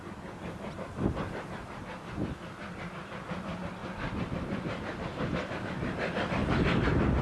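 LNER J27 0-6-0 steam locomotive working a train, its exhaust beating in a quick, steady chuffing rhythm over the rumble of the train, growing louder about six and a half seconds in.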